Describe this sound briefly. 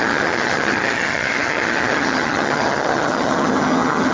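A German class 110-family electric locomotive and its Intercity coaches passing at speed: a steady loud rush and clatter of wheels on rail with a low hum.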